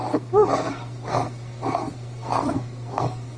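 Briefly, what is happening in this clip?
Fingertips pressing and patting an oily press-in pie crust dough into a pie plate.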